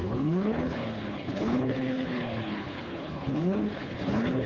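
2024 BMW X6 xDrive40i's turbocharged 3.0-litre straight-six with the M Sport exhaust, revved several times, the pitch rising and falling with each blip.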